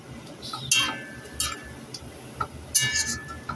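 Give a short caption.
Spatula scraping and knocking against a wok while tossing shrimp and vermicelli noodles in a stir-fry: irregular sharp clicks and scrapes, a dozen or so, some with a brief metallic ring.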